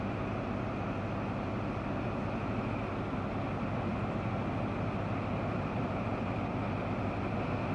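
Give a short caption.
Class 43 HST diesel power car running steadily.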